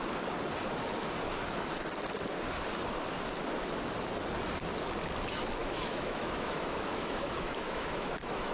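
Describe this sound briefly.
Steady rush of a fast-flowing river.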